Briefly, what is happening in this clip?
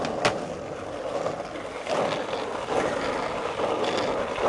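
Skateboard wheels rolling hard over concrete and asphalt, with occasional sharp clicks.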